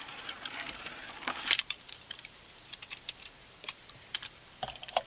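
Beyblade spinning tops in a plastic stadium: a faint spinning whir, then scattered light clicks and taps as they strike each other and the stadium, with a few sharper knocks.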